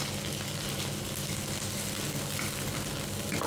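Shredded cabbage sizzling in hot butter in a frying pan, a steady hiss with scattered crackles. A few sharp clicks near the end come from metal tongs against the pan as the cabbage is turned.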